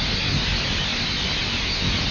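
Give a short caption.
A large flock of rose-ringed parakeets calling together from a roost tree, a dense, continuous mass of shrill calls with no single voice standing out.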